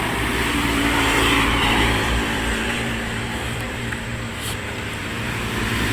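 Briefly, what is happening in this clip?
Passing motor vehicles.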